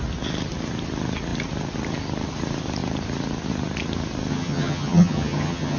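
A cat purring faintly and steadily, with one brief louder low sound about four and a half seconds in.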